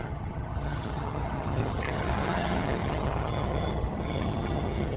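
Bajaj Pulsar N250's single-cylinder engine idling steadily in neutral.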